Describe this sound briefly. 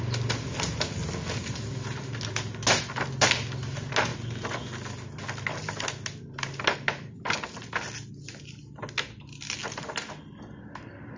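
Scattered clicks and knocks of a TV's LED backlight strips and their small plastic connectors being handled on the bench, over a steady low hum.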